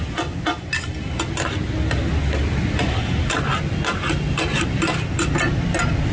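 Two flat steel takatak blades clacking and scraping on a large iron griddle as they chop a tomato mixture, a few irregular metallic strikes a second over a faint sizzle, with a steady low rumble underneath.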